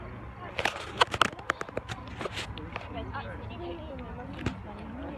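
People's voices talking, with a quick run of sharp clicks and knocks in the first half and a steady low rumble underneath.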